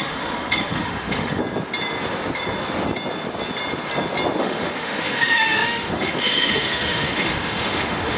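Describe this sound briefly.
CAF Urbos tram coming along the track and passing close by, its wheel and rail noise growing louder as it nears.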